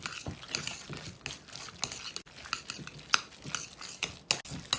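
Minced raw prawn mixture being stirred in a ceramic bowl: wet, sticky squelching with irregular clicks and taps of the utensil against the bowl.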